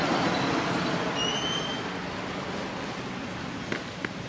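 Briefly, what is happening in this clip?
Traffic noise from a passing vehicle.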